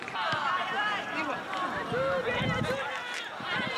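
Distant shouts and calls from football players and onlookers across an open pitch, several voices overlapping, with one sharp knock about three and a half seconds in.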